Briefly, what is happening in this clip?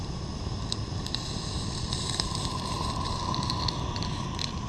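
A garden-scale freight train passes close by on the near track.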